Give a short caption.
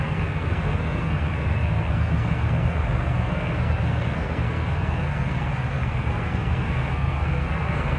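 Steady rumble of aircraft engines running at low power on the apron, with no single event standing out.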